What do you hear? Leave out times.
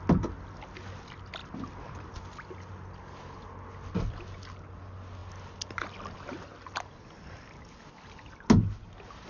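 Kayak being paddled: a metal-shafted paddle dipping in and out of calm water, with about five sharp knocks.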